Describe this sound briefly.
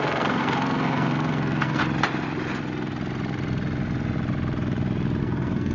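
Single-cylinder Kubota diesel engines of two-wheel rice-hauling tractors running hard as they pull loaded trailers through mud.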